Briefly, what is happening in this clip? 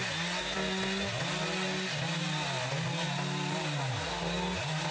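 Stihl MS 381 two-stroke chainsaw at full throttle, ripping lengthwise through a big log. Its pitch keeps sagging under load and picking back up.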